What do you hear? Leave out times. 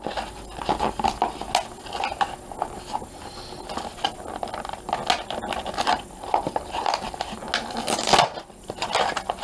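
Packaging being handled and torn open by hand to get the darts out: crinkling, scraping and many small clicks.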